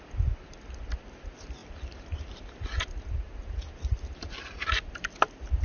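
A knife cutting raw black bear meat on a wooden plank: soft slicing and a few sharp taps and clicks of the blade and hands against the board, most of them after about three seconds, over irregular low thumps.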